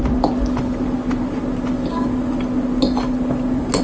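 A metal fork clicking lightly against a ceramic plate a few times while picking up salad, the two clearest clicks about three and four seconds in, over a steady low hum.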